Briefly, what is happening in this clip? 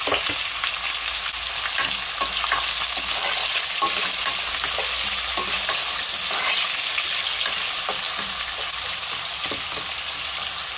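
Sliced onions frying in hot oil with cumin seeds in a saucepan: a steady sizzle that slowly quietens, with a wooden spoon stirring and scraping the pan in light clicks.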